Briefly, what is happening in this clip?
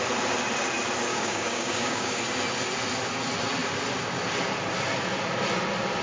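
Four Pratt & Whitney F117 turbofan engines of a Boeing C-17 Globemaster III transport jet making a low pass overhead: steady, loud jet engine noise.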